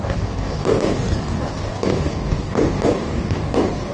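Aerial firework shells bursting overhead in a string of sharp bangs, about one a second.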